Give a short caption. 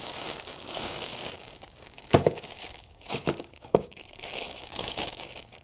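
Plastic packaging bags crinkling and rustling in irregular spells as speaker cables are pulled out of their wrap, with a few sharp knocks from the handling.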